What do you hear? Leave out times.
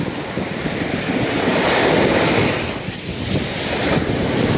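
Waves breaking and washing through foamy shallows, in loud rolling surges, with wind buffeting the microphone.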